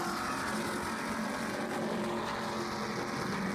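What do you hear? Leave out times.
NASCAR Cup stock cars' V8 engines running at racing speed past the grandstand: a loud, continuous drone of the pack.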